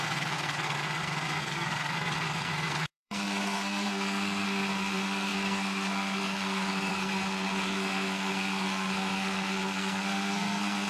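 Electric grinder (blender) motor running steadily, blending a thick green chutney paste with a little water added. It breaks off briefly about three seconds in and resumes at a higher pitch.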